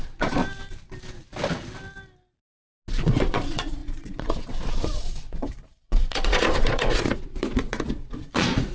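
Trading-card box packaging being handled: rustling, scraping and light knocks as the lid comes off the outer box and the inner box is lifted out and set down. The sound cuts out completely for under a second near two and a half seconds in.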